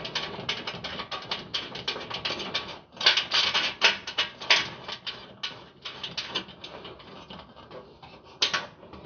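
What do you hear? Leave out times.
Hand ratchet wrench clicking in quick runs as nuts are tightened on the carriage bolts that join a pickup bed's front rail to its header panel, with scattered clicks and light metal clinks between the runs.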